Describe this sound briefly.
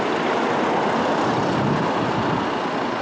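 Street traffic noise.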